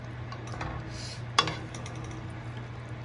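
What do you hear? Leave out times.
Wooden spatula stirring thick, creamy pasta in a nonstick skillet: scraping.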